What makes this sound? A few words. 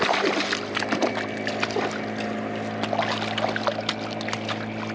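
trolling motor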